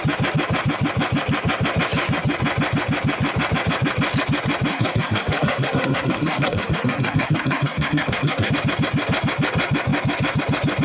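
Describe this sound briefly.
Small engine of a motorized outrigger fishing boat (bangka) running steadily, with a fast, even beat and no change in speed.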